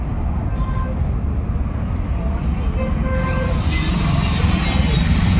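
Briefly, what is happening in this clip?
Steady low background rumble of road traffic, with a few short horn toots.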